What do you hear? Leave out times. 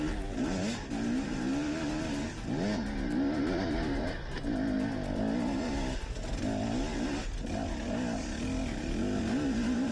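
Dirt bike engine under way off-road, its revs rising and falling over and over as the throttle is worked.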